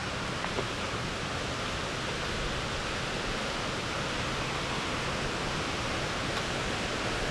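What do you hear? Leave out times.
Steady rushing noise that grows gradually louder.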